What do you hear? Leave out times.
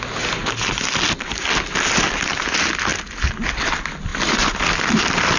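Close rustling and crinkling with many irregular crackles, coming in louder bursts, as of dry material or packaging being handled or pushed through.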